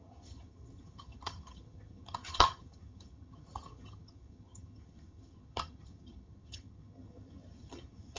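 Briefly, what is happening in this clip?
Fried chicken being eaten with the fingers: scattered small crackles and clicks of chewing and pulling meat off the bone.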